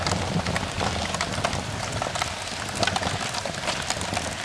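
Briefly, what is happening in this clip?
A steady rain-like patter.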